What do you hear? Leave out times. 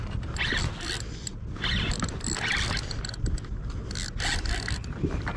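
Spinning reel being cranked against a hooked salmon.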